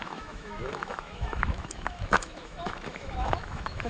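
Indistinct voices with footsteps and scattered short clicks.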